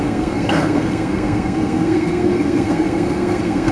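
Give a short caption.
Cabin noise of a Boeing 767-300ER taxiing: a steady hum and rumble from the idling engines and the rolling aircraft, with about four short knocks spread through it.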